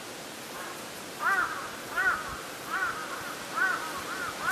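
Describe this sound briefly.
Crow calling.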